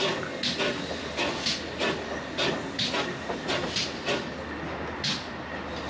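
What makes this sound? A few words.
train wheels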